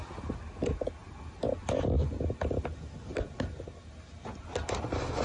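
Scattered light clicks and taps from cats playing around plastic ball-track toys, with a louder soft thump a little before two seconds in and a brief rustle near the end.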